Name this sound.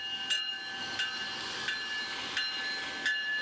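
train bell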